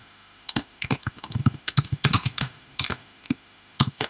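Typing on a computer keyboard: a run of quick, irregularly spaced key clicks.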